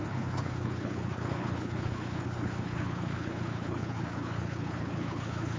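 Steady low hum of vehicle engines with a haze of road noise.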